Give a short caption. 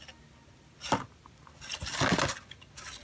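A printed card J-card being handled and turned over in the hands: a few brief rustles and scrapes of card against fingers.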